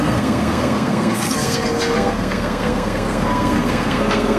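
Side-loading garbage truck running steadily as its automated arm lifts and tips a wheeled trash cart, with a few brief high chirps about one and a half seconds in.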